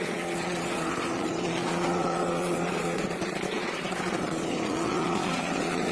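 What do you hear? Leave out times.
Two-stroke bike engine ridden round a wooden wall of death, its pitch rising and falling again and again as the rider revs and changes up through the gears while circling.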